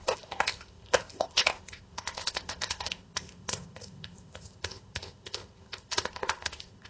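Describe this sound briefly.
Wet lathering of a soaked Nefis lavender soap bar: dense squishing and crackling of lather with drips of water, broken by a few dull thumps.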